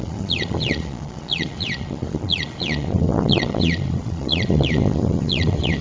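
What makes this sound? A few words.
chirping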